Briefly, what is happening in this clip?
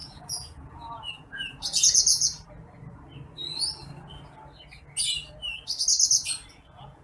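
A caged branjangan apung (titimplik), the paddyfield pipit, singing.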